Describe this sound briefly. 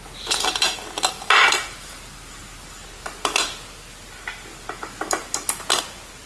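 Small plastic toy figures and their plastic packaging being handled while a blind bag is opened: irregular light clicks and short crinkles in scattered clusters, with brief pauses between them.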